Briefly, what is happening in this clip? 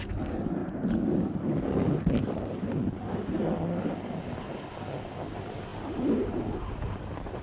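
Snowboard sliding and carving over groomed, tracked snow, the base and edges scraping, with wind buffeting the camera microphone.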